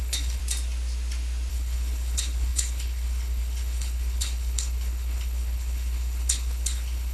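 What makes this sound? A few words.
computer mouse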